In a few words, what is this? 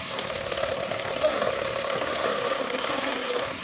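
jigsaw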